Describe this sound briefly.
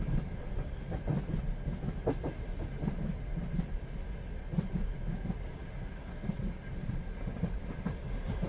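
Continuous low rumble thick with rapid, irregular rattling, like a rail carriage in motion, with a faint steady high tone above it.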